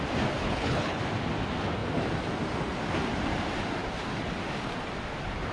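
Sea waves washing in steadily, with wind buffeting the microphone.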